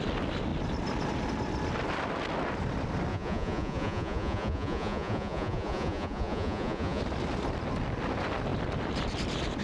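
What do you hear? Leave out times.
Go-kart engine running at speed under heavy wind buffeting on an onboard camera's microphone, with a few brief rising sweeps as the kart accelerates.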